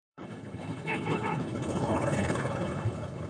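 Street traffic noise with a vehicle horn beeping twice in quick succession about a second in.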